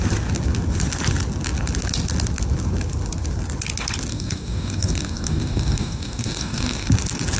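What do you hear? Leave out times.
Small campfire of damp pine crackling, with sharp, irregular pops and snaps of burning and handled sticks.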